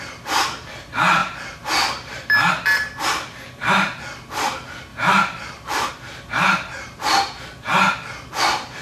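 A man breathing hard and rhythmically through his mouth under exertion, one forceful breath about every two-thirds of a second, paced with repeated resistance-band bicep curls.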